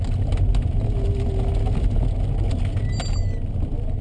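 Alpine A110 Berlinette rally car's engine running at low revs, heard loud from inside the cabin. About three seconds in there is a brief sharp click with a short high tone.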